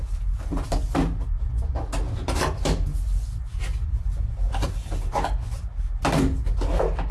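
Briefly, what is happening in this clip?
Gloved hands unwrapping and opening a boxed trading card: plastic wrap rustling and cardboard being handled, with scattered sharp clicks and knocks.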